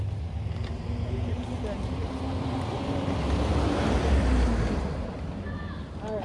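Wind buffeting the microphone, a rumbling rush that swells to its loudest about four seconds in and then eases off, with voices coming in near the end.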